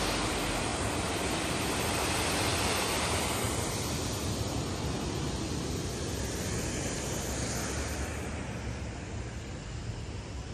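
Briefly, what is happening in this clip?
Water pouring in a broad sheet over a concrete spillway into a river.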